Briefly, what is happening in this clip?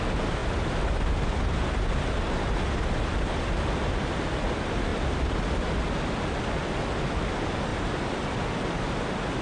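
Water rushing over a low rocky weir and around the angler's legs, a steady loud rush, with a deep rumble that swells a couple of times.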